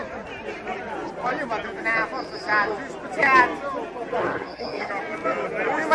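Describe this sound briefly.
A group of men chatting, several voices overlapping at once.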